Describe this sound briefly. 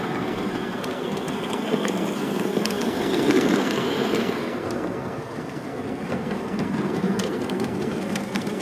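Model diesel locomotives running on a model railway: the whir of small electric motors and the clicking of metal wheels over the rails, swelling and fading as the trains pass close by.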